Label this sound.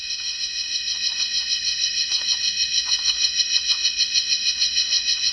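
buzz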